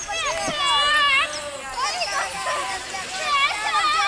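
Several high-pitched voices at once, some held in drawn-out calls with a wavering pitch.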